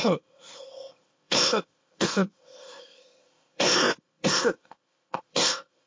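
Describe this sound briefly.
A man coughing hard in a fit of about eight loud coughs, mostly in pairs, with quieter breaths between them, after a hit from a cannabis vape cartridge.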